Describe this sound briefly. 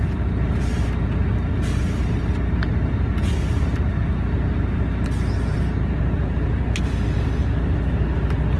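MAN TGA 390's 10.5-litre straight-six diesel heard from inside the cab, running in neutral at raised revs.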